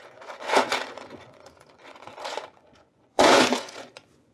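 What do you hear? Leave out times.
A plastic tub with loom bands in it being handled.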